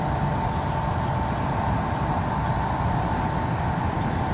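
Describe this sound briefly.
Steady outdoor background of insects chirring, with a thin steady whine and faint regular high ticks over a low rumble.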